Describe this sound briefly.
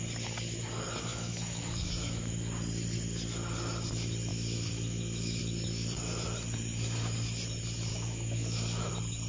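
A steady chorus of insects chirping, high-pitched and unbroken, over a low steady hum.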